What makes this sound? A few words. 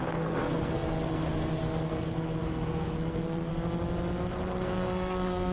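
RC aircraft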